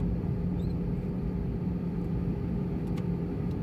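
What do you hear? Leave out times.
Cabin noise of an Airbus A320-214 heard from a window seat over the wing: the steady rush of airflow and the hum of its CFM56-5B turbofan engines, with a few steady tones in the hum.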